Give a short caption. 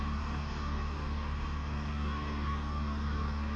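Cessna 152's Lycoming O-235 four-cylinder engine and propeller running steadily in flight: a constant, loud drone that holds the same pitch throughout.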